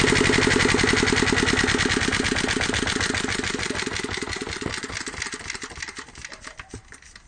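Yanmar NT65K water-cooled single-cylinder diesel engine being shut down: its steady, even firing slows and fades over several seconds until only a few spaced-out beats remain as it runs down to a stop.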